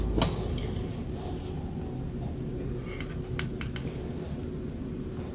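Mostly near silence with a few faint clicks and bits of plastic handling noise as a small plastic vial of Snaptron dome buttons is opened and handled. The sharpest click comes just under half a second in, and a few fainter clicks come about halfway through.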